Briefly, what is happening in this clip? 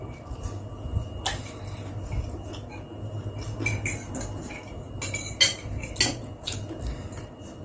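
Metal spoon and fork clinking and scraping against a glass bowl while eating noodles.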